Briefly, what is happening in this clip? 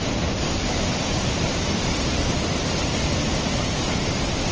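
Hogenakkal Falls on the Kaveri in flood, at about 35,000 cusecs: a loud, steady roar of water pouring over rock ledges.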